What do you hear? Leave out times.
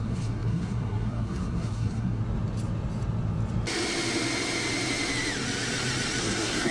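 Power tool cutting through a fiberglass-and-plywood boat dash in several takes, its motor pitch wavering under load.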